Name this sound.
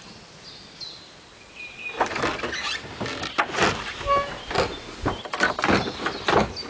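forest ambience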